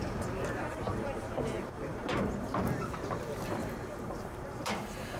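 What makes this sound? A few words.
voices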